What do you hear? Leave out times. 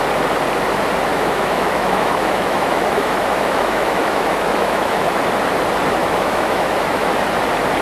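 Fast-flowing river water rushing over rocks in a steady wash.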